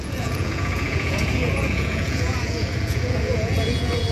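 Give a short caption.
Street noise.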